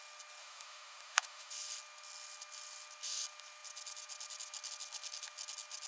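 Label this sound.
pencil on paper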